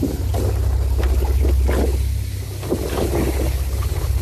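Small river boat's motor running steadily under way, a low even drone, with irregular splashes of water against the hull.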